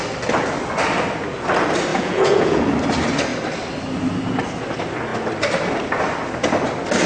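A few sharp knocks of chess pieces set down on a board and chess clock buttons struck in a fast game, one just after the start and a cluster near the end, over steady room murmur.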